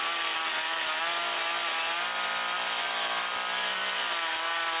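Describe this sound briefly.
Gas chainsaw running at high revs, carving into an upright wooden log.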